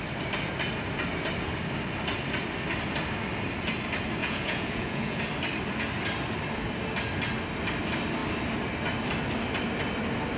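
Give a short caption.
Freight wagons of a long train rolling past, steel wheels clattering over the rail joints in a steady, unbroken rumble.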